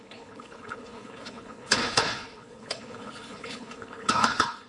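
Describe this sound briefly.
Metal spoon clinking and scraping against a stainless steel pot and a can as tomato paste is spooned into simmering stew.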